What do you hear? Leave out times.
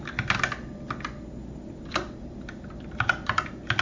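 Computer keyboard being typed on in short bursts of keystrokes.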